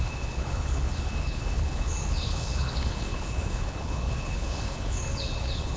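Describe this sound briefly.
Outdoor woodland ambience.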